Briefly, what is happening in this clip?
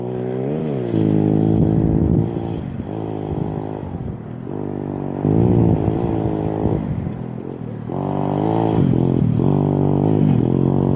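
Pit bike engine revving up and dropping back again and again as it is ridden along a dirt track, growing louder as the bike draws near.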